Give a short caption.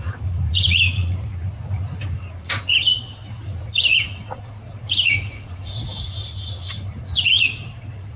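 Red-eyed vireo singing.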